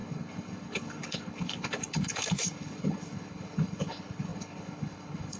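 Typing on a computer keyboard: a run of irregular key clicks that is quickest a little past the middle, then a few scattered taps.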